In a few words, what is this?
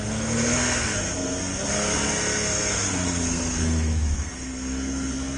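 snowmobile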